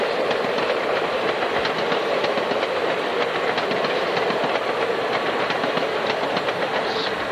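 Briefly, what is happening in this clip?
Rio Grande Ski Train passenger cars rolling past on curved track: a steady rush of wheel-on-rail noise with faint clicks.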